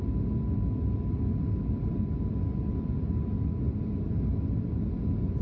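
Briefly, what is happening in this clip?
Boeing 737 MAX 8 with CFM LEAP-1B engines heard from inside the cabin just after landing.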